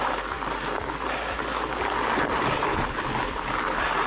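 Surly Ice Cream Truck fat bike's wide tyres rolling over loose gravel and rock on a steep climb: an even crunching with small clicks of stones.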